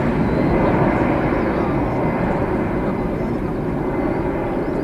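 Airbus A319 airliner's twin jet engines at climb power as it departs, a steady low roar that slowly fades as the aircraft draws away.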